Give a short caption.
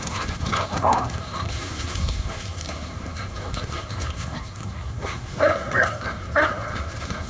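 A dog barking during rough play.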